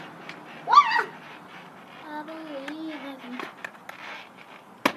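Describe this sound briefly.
Skateboard on concrete: the wheels roll and the deck knocks and clacks repeatedly.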